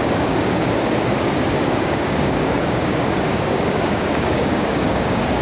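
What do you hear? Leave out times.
A steady, even rushing noise with no pauses or gusts.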